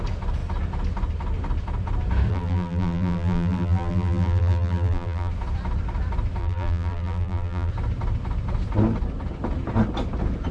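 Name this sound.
boat engine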